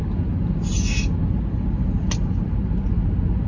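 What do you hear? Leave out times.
Steady low rumble inside a running car's cabin.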